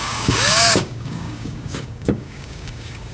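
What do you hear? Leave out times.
Cordless drill boring through a hard plastic trim panel with a small twist bit.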